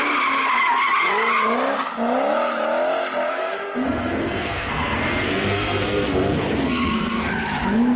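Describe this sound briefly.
Red Audi A4 rally car driven hard through corners: the engine revs up and drops back again and again with throttle and gear changes, and the tyres squeal as it slides. The sound changes abruptly a few times where one corner's clip cuts to the next.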